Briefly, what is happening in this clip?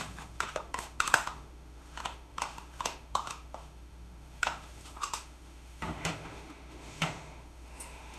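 Wire whisk in a plastic bowl.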